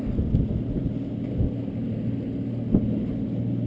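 Evinrude E-TEC 135 High Output two-stroke outboard running steadily with the boat under way: a steady drone mixed with water rushing past the hull. A single sharp knock about three seconds in.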